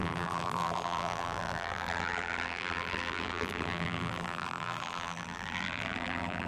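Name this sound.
truck engine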